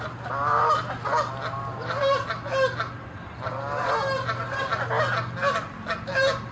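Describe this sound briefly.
Canada geese honking in rapid runs of loud, short honks, in clusters with brief lulls, as agitated geese chase one another in a territorial squabble. A steady low hum runs underneath.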